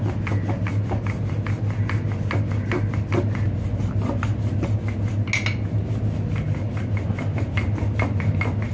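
Rolling pin rolling out paratha dough on a stone countertop: a steady run of light ticks, about five a second, with one sharper knock about halfway through.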